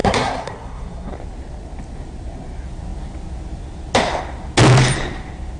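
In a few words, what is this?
gunshot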